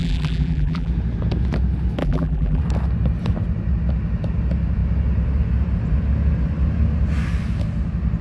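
Steady low rumble of Norfolk Southern diesel locomotives running a short way off, with scattered small clicks and a brief hiss about seven seconds in.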